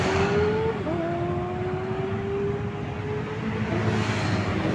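A motorcycle engine accelerating along the road, its pitch rising, dropping once about a second in at a gear change, then climbing again, over the steady noise of passing traffic.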